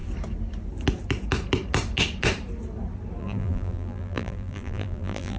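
A quick run of seven sharp clicks, about five a second and growing louder, then one more click about two seconds later, from plastic toy weapon parts being handled.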